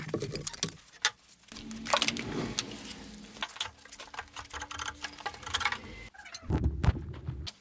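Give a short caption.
Steel parts and hand tools clinking, knocking and scraping as a cast-iron geared-head drill press is taken apart.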